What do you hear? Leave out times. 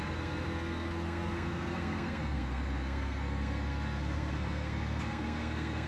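A Scania N113 bus's 11-litre six-cylinder diesel engine, heard from inside the bus, running under load as it picks up speed.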